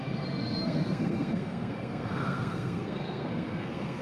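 Water sloshing in a bowl as hands rub and wash a whole pomfret fish, an even wash of noise with no sharp splashes.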